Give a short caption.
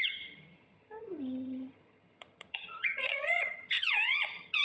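Indian ringneck parakeet calling: rapid runs of loud, high, rising-and-falling calls in two bursts, with a lower, falling note in the pause between them.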